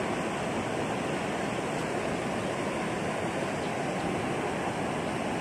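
Steady, even rushing wash of shallow water at the water's edge, with no distinct splashes.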